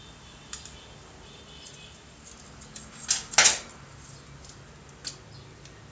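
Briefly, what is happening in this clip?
Small metal parts of a Royal typewriter's carriage clicking and clinking under the fingers as it is taken apart.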